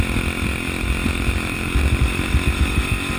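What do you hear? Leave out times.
Single-cylinder flathead racing kart engine running hard, heard onboard. Its pitch climbs steadily.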